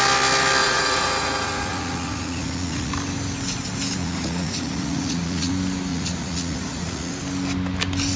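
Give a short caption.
Table saw running with a steady whine.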